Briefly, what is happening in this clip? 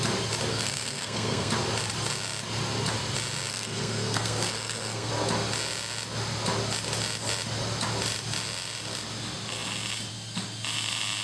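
Wire-feed (MIG) welding arc crackling as new steel plate is welded in, in runs broken by short pauses, over a steady low hum.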